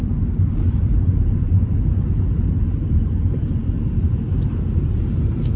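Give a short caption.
Road noise inside a moving car's cabin: a steady low rumble of engine and tyres, with a few brief clicks and rattles.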